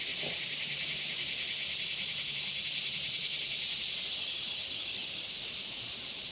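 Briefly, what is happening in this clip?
Daytime woodland insect chorus: a steady, high, fine-grained buzzing drone that swells slightly and eases off again.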